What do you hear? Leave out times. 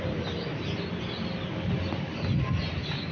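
Birds chirping continuously, many short high calls overlapping.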